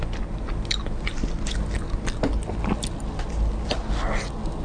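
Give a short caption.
Close-miked biting and chewing of glazed fried fish: a string of sharp clicks and smacks from the mouth, over a steady low hum.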